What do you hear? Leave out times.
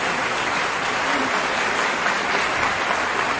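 Concert audience applauding steadily.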